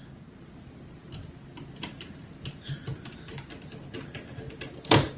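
Small scattered clicks and taps of a precision screwdriver turning the screws that hold a laptop battery in place, with two louder knocks near the end.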